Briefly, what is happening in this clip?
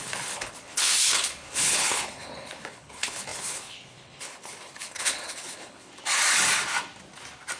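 Unboxing: a knife tip scraping and clicking as it slits the plastic shrink-wrap on a small cardboard box.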